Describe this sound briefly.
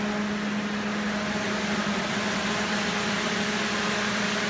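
The Jet precooler's two large electric fans, driven by a variable frequency drive, speeding up from half speed (30 Hz) to full speed (60 Hz).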